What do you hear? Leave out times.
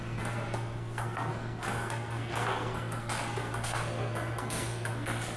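Table tennis rally.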